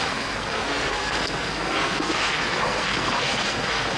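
A man wading through shallow river water, his legs splashing with each step in an irregular rhythm.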